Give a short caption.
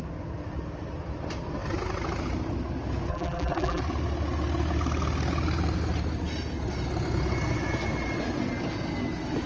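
Class 37 diesel locomotive's English Electric V12 engine passing close by.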